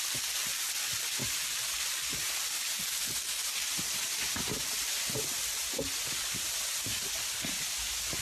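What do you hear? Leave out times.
Steady hiss of a thin waterfall's water falling over a rock overhang and splattering on the rocks below, with scattered light clicks of footsteps on rock.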